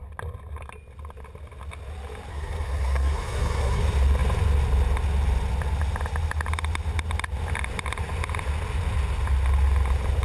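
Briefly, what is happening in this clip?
Wind buffeting the microphone of a wing-mounted camera on a hang glider in flight.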